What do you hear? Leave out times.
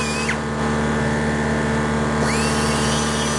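Small high-speed grinder whining as it grinds down a weld on sheet-metal bodywork, its pitch wavering as it bears on the metal.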